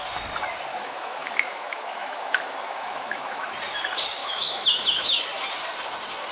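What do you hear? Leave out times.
Steady rushing of a waterfall and wind through forest trees.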